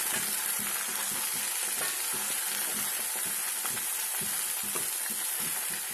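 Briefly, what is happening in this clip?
Fresh coriander leaves sizzling steadily in hot oil in a stainless steel kadai.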